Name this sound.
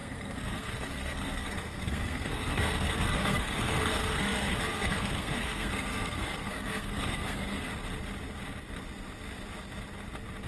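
motorcycle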